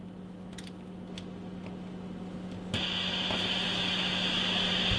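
Receiver noise (hiss) from the speaker of an Icom IC-201 2 m transceiver tuned to a weak FM test signal. The hiss grows slowly, then steps up sharply to a loud steady hiss about three seconds in, over a steady low hum. There are a couple of faint clicks in the first second and a half.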